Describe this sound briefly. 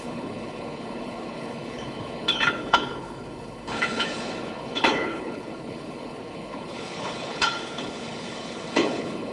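Metal clinks and knocks of a spanner on the chain-tightener bolt's lock nuts as they are loosened.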